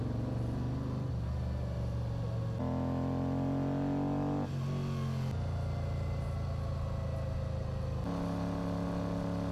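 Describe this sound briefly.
Moto Guzzi V35's V-twin engine running under way.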